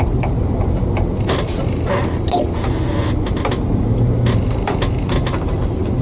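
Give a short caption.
Small plastic model parts and tools tapping and clicking against a plastic tank hull as a part is glued and pressed into place: a few scattered light clicks.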